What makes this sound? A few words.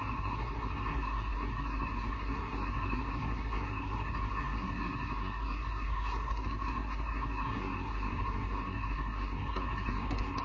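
motorcycle engine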